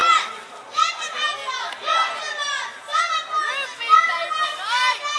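Children's high-pitched voices calling out and exclaiming in short bursts, one after another.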